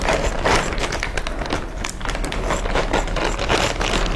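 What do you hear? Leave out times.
Plastic zip-lock bag crinkling as it is cut open along the top with scissors: a run of irregular crackles.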